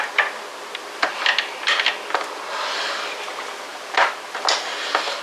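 Scattered light metallic clicks and taps of a loaded .308 Winchester cartridge being handled and set into the shell holder of a single-stage reloading press, with two sharper clicks a little after four seconds in.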